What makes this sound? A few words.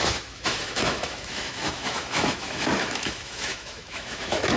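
air pillow packing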